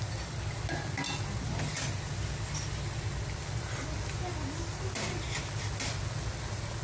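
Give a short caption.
Wooden spatula stirring cooked basmati rice in a frying pan, with several sharp scrapes and taps against the pan over a low steady hum. The rice is being stirred to drive off excess cooking water.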